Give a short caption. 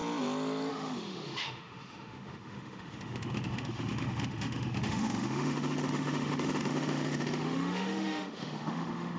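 Drag car engine revving in two sharp rises and falls.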